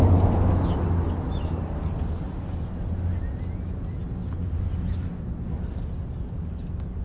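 A van passing on the road close by, its engine and tyre noise loudest at the start and fading over the next couple of seconds. Small birds chirp and whistle in short calls throughout.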